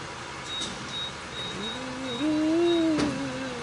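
A woman humming a long closed-mouth "mmm" about halfway through, rising a little in pitch and then holding.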